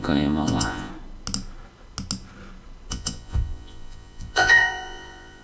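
Duolingo app interface sounds: a few soft clicks as word tiles are tapped into the answer line, then a single bell-like chime about four and a half seconds in, ringing out for about a second.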